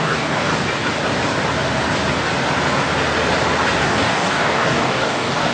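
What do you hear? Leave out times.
Heritage train of wooden passenger carriages rolling over a rail bridge, a steady rumble of wheels and running gear.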